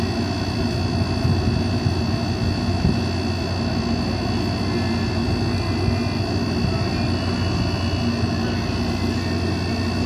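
A steady machine drone with a low hum and a faint high whine, running evenly throughout.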